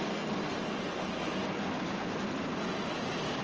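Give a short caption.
Intermodal container wagons of a freight train rolling past at speed: a loud, steady rumble of steel wheels on the rails.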